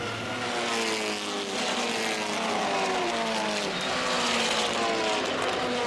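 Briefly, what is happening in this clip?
Lynk & Co 03 TCR touring cars' turbocharged four-cylinder engines at racing speed, the engine note climbing and dropping again and again as they shift through the gears.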